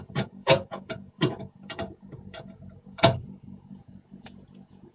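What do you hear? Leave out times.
Screwdriver clicking and knocking irregularly against the metal of a constant pressure expansion valve during adjustment, with a few sharp louder knocks. A steady low hum of the running refrigeration compressor sits underneath.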